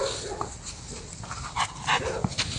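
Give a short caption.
Golden retriever puppies making play noises while tugging a rope toy.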